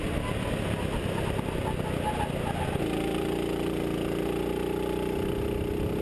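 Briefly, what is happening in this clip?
Go-kart engine running at racing speed, its pitch climbing and falling back repeatedly as the throttle is worked through the corners.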